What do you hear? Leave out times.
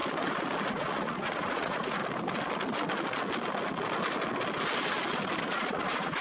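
Steady rush of wind and water washing along the hull of a sailing ship under way, with wind buffeting the microphone.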